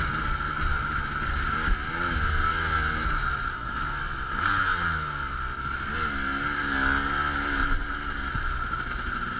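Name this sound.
dirt bike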